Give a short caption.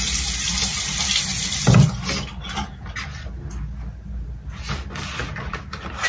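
Water from a tap running into a sink, splashing as a face is washed.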